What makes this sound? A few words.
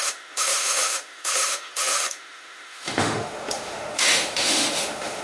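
stepper motor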